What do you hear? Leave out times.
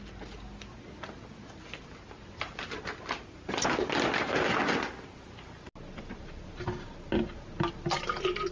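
Cardboard box and plastic food packaging handled and unpacked by hand: irregular bursts of rustling and crinkling.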